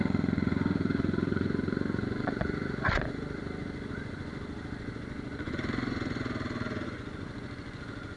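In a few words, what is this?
ATV engine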